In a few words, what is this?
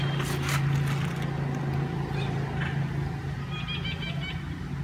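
motor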